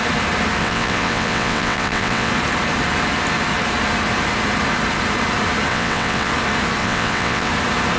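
Steady, faint hiss of room tone with a faint hum, unchanging throughout, with no distinct knocks or clicks.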